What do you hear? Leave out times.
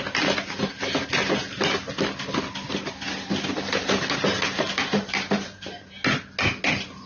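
Wire whisk clicking and scraping against a plastic mixing bowl while beating a thick, heavy crêpe batter with the flour just added, in quick irregular ticks.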